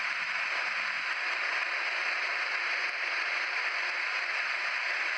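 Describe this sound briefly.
Boeing 737-800's CFM56-7B turbofan engines at takeoff thrust: a steady jet roar through the takeoff roll and climb-out.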